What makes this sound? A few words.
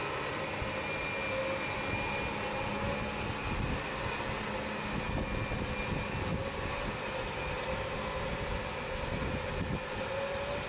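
tractor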